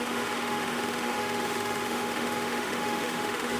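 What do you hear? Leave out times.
8mm film projector running: a steady mechanical whir with a constant hum that does not change.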